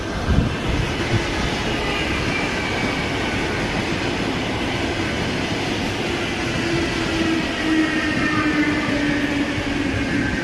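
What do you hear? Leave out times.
ЭП2Д (EP2D) electric multiple unit running past close by: wheels and cars on the rails.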